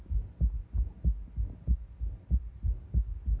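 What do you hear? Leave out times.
Heart sounds heard through a stethoscope at the cardiac apex.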